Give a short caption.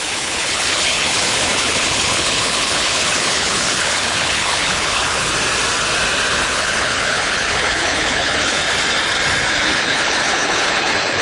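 Steam locomotive No. 30541, a Southern Railway Q class 0-6-0, passing close alongside with a loud, steady hiss of steam.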